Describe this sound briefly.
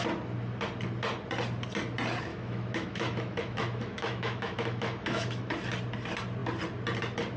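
Metal spatula blades chopping and scraping raspberries and freezing red sauce on the steel plate of a rolled-ice-cream cold plate.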